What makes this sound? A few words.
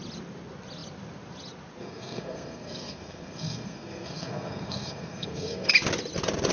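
budgie chick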